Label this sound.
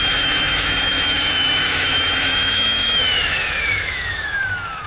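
angle grinder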